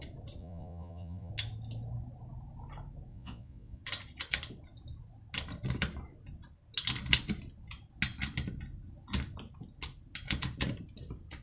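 Metal wrench clicking and clinking in quick irregular runs against a nut and a two-stroke brushcutter's crankcase as the nut holding the starter cup on the crankshaft is tightened. The clicks are sparse at first and come thick and fast from about three and a half seconds in.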